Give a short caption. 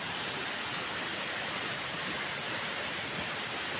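Floodwater rushing and churning over a lake's overflow spillway close to the microphone: a loud, steady rush of white water.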